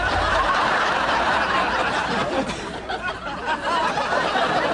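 A studio audience laughing together, a steady wash of many voices.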